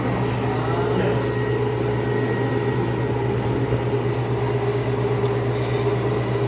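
Chevrolet Orlando 1.6 four-cylinder engine running steadily at idle with its valve cover removed, a constant even mechanical hum.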